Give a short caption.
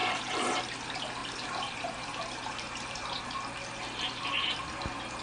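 A vintage toilet, which the owner takes for a Kilgore, being flushed.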